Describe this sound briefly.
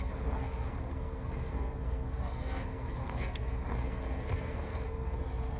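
Steady low rumble of a truck's engine and cabin noise, heard from inside the cab, with a faint steady hum and a few soft rustles and taps.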